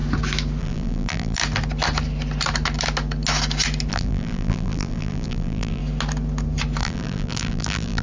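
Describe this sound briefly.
Sharp, irregular plastic clicks and taps from a Canon EOS M50 mirrorless camera body being handled, its battery and memory-card compartment door flipped open and snapped shut.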